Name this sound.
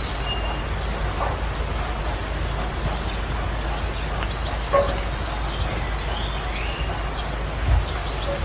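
rain and bird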